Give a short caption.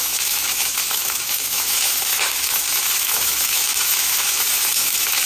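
Zucchini slices frying in avocado oil in a stainless steel skillet: a steady sizzle with frequent sharp pops and spits as the moist slices splatter.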